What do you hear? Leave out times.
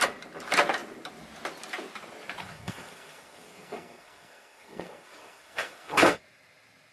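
Hotel room door with a card-slot lock being unlocked and opened: a run of sharp clicks and knocks.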